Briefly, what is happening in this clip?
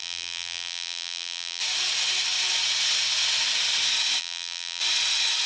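TRAUB TNL18 sliding-headstock CNC lathe machining a brass part: a steady mechanical whir of the spindle and tools with a hiss of cutting.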